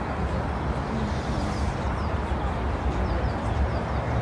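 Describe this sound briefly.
Steady outdoor background noise with a low rumble, and small birds chirping repeatedly in the trees.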